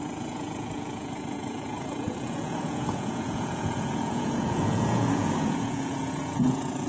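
Mahindra Bolero SUV's engine idling steadily, swelling a little in the middle, with one sharp knock about two-thirds of the way through.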